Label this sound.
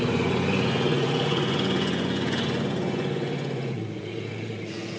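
truck engine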